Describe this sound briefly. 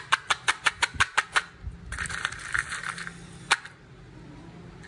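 Candy-coated chocolates rattling in a small plastic cup as it is shaken back and forth.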